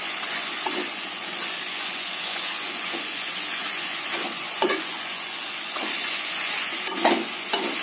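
Radish slices, onions and spice powder frying in oil in a kadai while being stirred: a steady sizzle, with a metal spatula scraping and knocking against the pan a few times, several strokes close together near the end.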